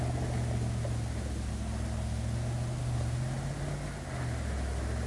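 Off-road 4x4 engine running with a steady low drone. Its pitch rises briefly about three seconds in, then settles again.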